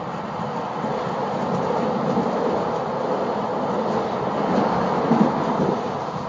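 Steady running noise of wheels on rails heard from inside a moving VB2N double-deck suburban coach, growing a little louder in the middle, with a few knocks over the track about five seconds in.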